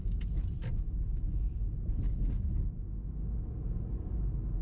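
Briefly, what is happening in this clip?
Car driving, with a steady low rumble from the engine and tyres.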